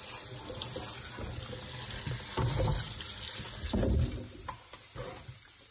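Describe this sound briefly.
Water running from a kitchen faucet's pull-down sprayer onto vegetables in a metal colander in a stainless steel sink.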